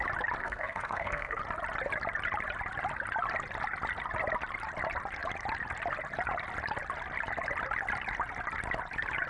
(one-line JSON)
{"title": "Keifer Creek, Ballwin, Missouri, USA - Keifer Creek Hydrophone", "date": "2021-04-13 19:08:00", "description": "Hydrophone recording in a riffle of Keifer Creek.", "latitude": "38.55", "longitude": "-90.55", "altitude": "132", "timezone": "America/Chicago"}